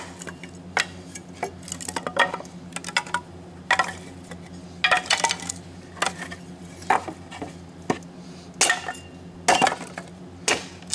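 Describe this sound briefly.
Kindling being chopped.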